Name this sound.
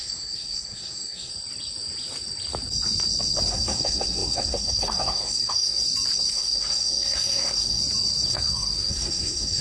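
insects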